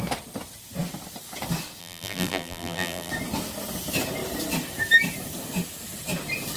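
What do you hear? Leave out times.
Great Western Railway tank steam locomotive running slowly along the track, with a regular beat and a hiss of steam.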